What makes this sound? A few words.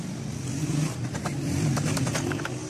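miter saw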